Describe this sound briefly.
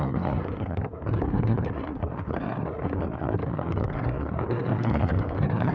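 Wind buffeting the microphone of a moving rider.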